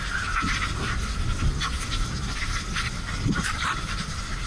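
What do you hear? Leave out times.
Underwater sound picked up through a waterproof camera housing.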